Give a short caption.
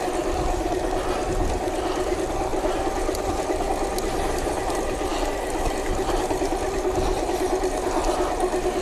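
Alba 500-watt electric bike kit motor whining steadily as the bike rides along, with a low rumble underneath.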